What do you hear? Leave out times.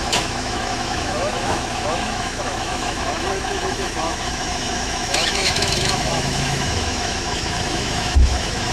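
Roadside vehicle noise.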